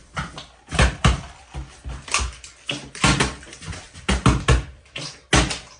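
Plastic water bottle being flipped and landing on a tabletop again and again: a string of irregular thuds and knocks, sometimes two in quick succession, as it bounces and topples.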